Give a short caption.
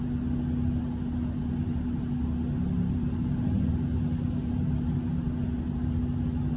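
City bus engine idling while the bus stands still, heard from inside the cabin as a steady low rumble.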